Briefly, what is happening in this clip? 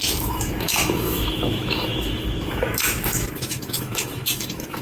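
Close-miked eating sounds: a man biting into and chewing fried chicken in sauce, with many short, irregular wet clicks and crunches from the mouth.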